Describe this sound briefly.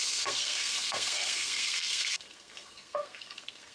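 Prawn heads frying in oil in a non-stick frying pan, stirred with a wooden spoon: a faint sizzle with light knocks of the spoon against the pan.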